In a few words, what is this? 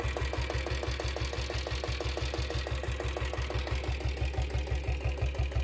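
motorcycle engine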